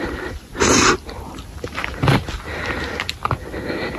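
A person's short, sharp breath or sniff close to the microphone about a second in, followed by a fainter breath and a few small clicks.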